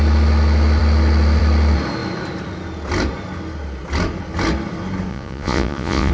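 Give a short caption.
Unimog diesel engine running.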